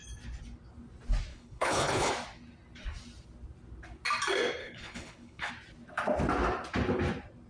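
A metal fork clinks against a glass jar of pickled cactus, the jar ringing briefly. This is followed by a few short scraping and rustling noises.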